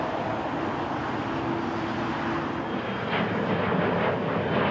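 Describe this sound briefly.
Jet airliner engines running at low thrust on the ground.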